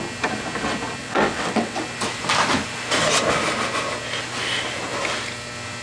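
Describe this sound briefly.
Wood on wood: small wooden blocks knocked, slid and set into place inside a wooden saw till built of Douglas fir and pallet wood.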